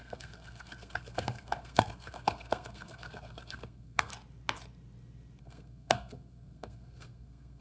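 Plastic spoon stirring thin, runny slime in a plastic bowl: quick clicks and taps of spoon against bowl, busiest in the first half, then a few sharper knocks.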